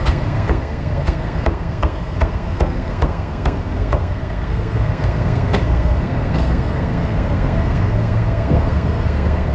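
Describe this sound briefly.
Meat cleaver chopping roast duck on a wooden chopping block.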